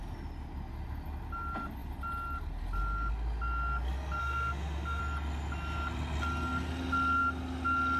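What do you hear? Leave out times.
Galion motor grader's diesel engine running under load.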